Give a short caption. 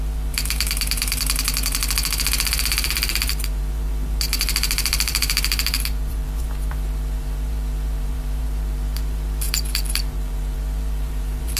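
Homemade hand engraving machine hammering a 120-degree carbide graver through 304 stainless steel: rapid chattering strikes in six bursts.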